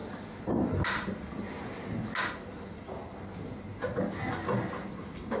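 Paper cards being slid and placed on a wooden tabletop, with a few sharp knocks on the table. The loudest knock comes about a second in and another just over two seconds in, with softer taps later.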